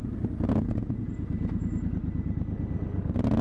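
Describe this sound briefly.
Triumph Scrambler 1200 XC's 1200 cc parallel-twin engine heard from the rider's seat.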